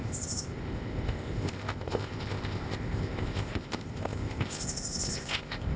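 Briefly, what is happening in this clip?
Bootlaces being pulled tight through the hooks of wading boots.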